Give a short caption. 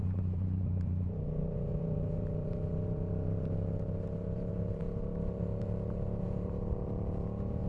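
Yamaha R7 motorcycle engine running through a TOCE full-system exhaust, held at fairly steady revs. Its pitch creeps slowly upward and jumps suddenly a few times.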